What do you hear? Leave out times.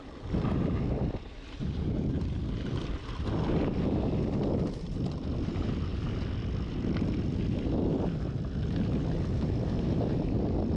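Wind rumbling over a GoPro's microphone during a fast mountain-bike descent, with tyre noise on a dry dirt trail and knocks from the Yeti SB5 full-suspension bike.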